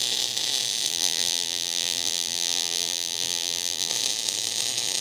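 MIG/MAG welding arc burning steadily with the voltage raised to 19.5 V, a loud, even hiss with no let-up. The higher voltage gives the arc a strong sound and more arc force.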